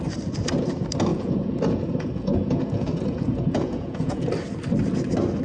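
Fireworks going off: a dense run of pops and crackles with sharp bangs every half second to a second.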